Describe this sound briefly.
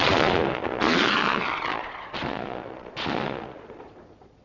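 An exchange of gunfire.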